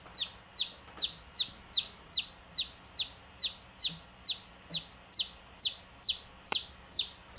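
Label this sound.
chick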